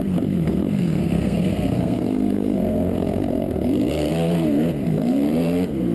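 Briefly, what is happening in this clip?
2008 Honda CRF250R's single-cylinder four-stroke engine under hard riding, its pitch climbing and dropping again and again as the throttle is opened, the gears are shifted and the throttle is rolled off. The engine is loud and close throughout.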